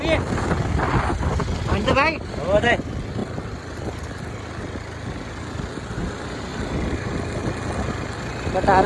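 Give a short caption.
Motorbike riding noise: an engine running under wind buffeting the microphone.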